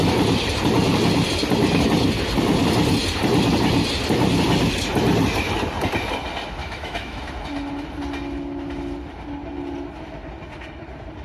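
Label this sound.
train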